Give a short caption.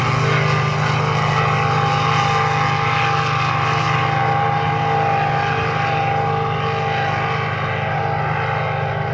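Engines of two racing boats running hard side by side, a loud steady engine note.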